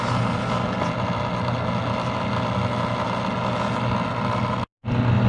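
Coralife BioCube nano reef aquarium's pumps and circulating water running: a steady low hum with an even rush of water, broken by a brief dropout about four and a half seconds in.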